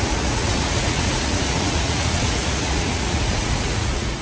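Steady, even rushing noise with a low rumble underneath, holding constant and stopping abruptly at the end.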